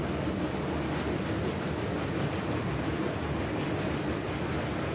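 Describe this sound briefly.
Passenger train running at speed across a steel truss bridge, heard at an open doorway: a steady rumble and clatter of wheels on the rails, with rushing air.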